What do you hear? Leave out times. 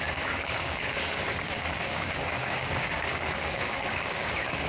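Chicken pieces cooking in an aluminium wok, their juices making a faint, steady crackling sizzle.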